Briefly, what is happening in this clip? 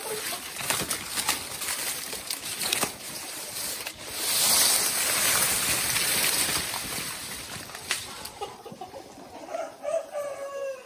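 Big green banana leaves and dry leaf litter rustling and crackling as they are pulled and dragged.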